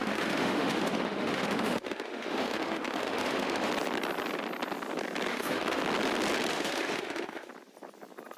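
Wind rushing and buffeting over the microphone from a moving vehicle, with road and engine noise underneath. It is loud and steady, with a sudden break about two seconds in, and eases off near the end.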